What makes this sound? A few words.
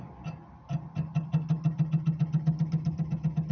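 blower fan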